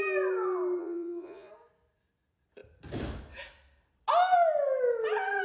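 Husky puppy howling: a long howl that falls in pitch and fades out about one and a half seconds in, then a second falling howl about four seconds in. A short breathy burst comes between the two howls.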